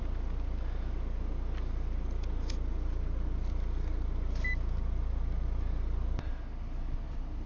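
Coleman HC20 heat pump's outdoor unit running in heating mode shortly after start-up, its compressor and fan giving a steady low hum. A few light clicks, a short high beep about four and a half seconds in and a knock near the end sit on top.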